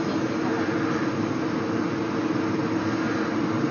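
A steady low mechanical hum, even in level throughout, with faint high chirps briefly near the start and again about three seconds in.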